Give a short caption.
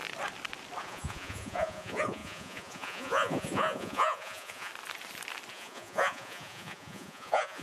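A dog barking.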